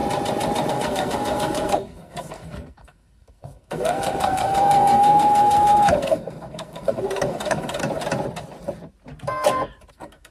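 Brother domestic sewing machine stitching, basting a zipper tape in place: its motor runs with a steady whine and even stitch rhythm for a few seconds, stops briefly, runs again for about two seconds, then gives a few short bursts near the end.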